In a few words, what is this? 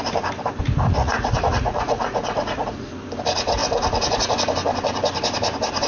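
scratchcard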